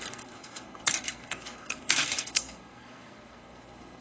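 Thin metal electrolysis-cell plates clinking and scraping against one another as they are handled, in a few short clusters of sharp metallic clicks over the first three seconds.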